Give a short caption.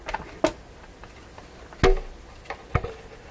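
Irregular clicks and light knocks from handling a tube radio chassis and tools.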